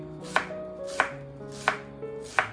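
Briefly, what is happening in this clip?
Chef's knife slicing an onion on a wooden cutting board.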